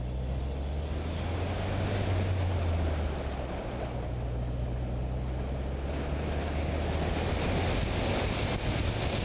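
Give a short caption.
Smart Fortwo's small three-cylinder engine running on the move, its low hum shifting up and down in pitch, under heavy wind and road noise.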